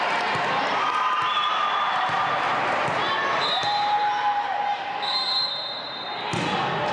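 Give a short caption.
Sounds of a girls' volleyball rally in a large gym: many high voices calling and cheering, sneakers squeaking on the court, and a few sharp ball hits.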